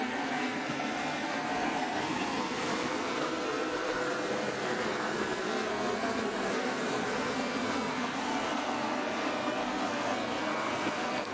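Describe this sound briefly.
5XZD-15AC grain cleaner and grader running steadily under load, its fans and grading mechanism making a continuous mechanical noise.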